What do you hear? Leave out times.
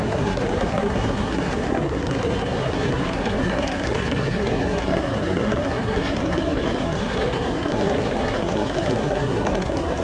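Steady, unbroken drone of a vehicle driving: engine and road noise at an even level.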